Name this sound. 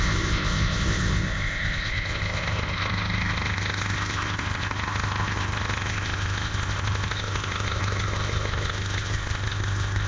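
diesel engine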